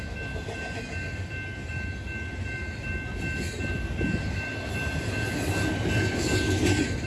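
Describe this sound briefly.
Double-stack intermodal container train rolling past.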